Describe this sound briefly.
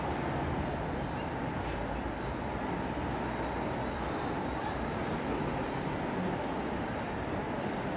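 Busy city street ambience: a steady mix of traffic noise and passers-by talking.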